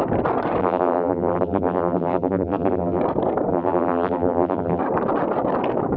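Steady wind buffeting the microphone, with breaking surf beneath it.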